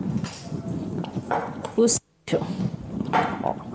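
Silicone spatula mashing and stirring a thick egg-yolk and mayonnaise paste in a glass bowl, with irregular soft scrapes and taps against the glass. The audio drops out briefly about two seconds in.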